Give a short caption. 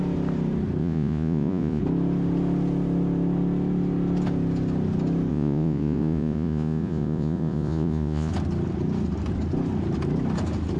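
An engine running continuously, its pitch rising and falling several times as the speed changes.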